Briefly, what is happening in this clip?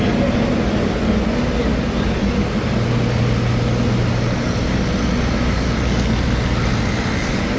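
Busy city street ambience: the steady low rumble of motor traffic, with engine hum rising and falling as vehicles idle and move, under a general street noise.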